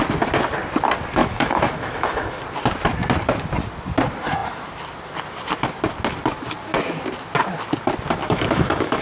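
Fists striking a rope-hung punching bag: sharp, irregular smacks, often in quick runs of two or three, with a sparser stretch a little past the middle.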